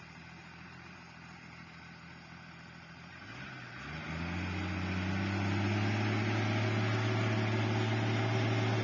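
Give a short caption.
An old military-style truck's engine working up a steep dirt track.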